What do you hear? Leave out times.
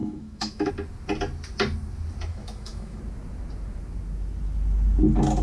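Ratchet wrench with a 19 mm socket working the Jeep TJ's sway-bar mounting bolts: a few scattered clicks.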